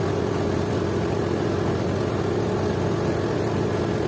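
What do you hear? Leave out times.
Jiangdong 8 hp single-cylinder diesel engine running steadily at a constant speed, belt-driving a coffee grinding mill.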